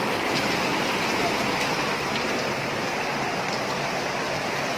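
Heavy rain falling steadily onto floodwater, an even, unbroken hiss.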